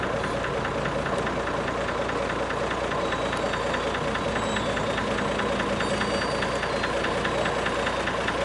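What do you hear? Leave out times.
An engine running steadily, with a fast, even ticking pulse.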